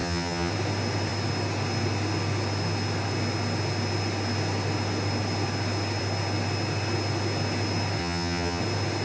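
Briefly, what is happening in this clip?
Steady machine hum and hiss with a low drone and two constant high whines.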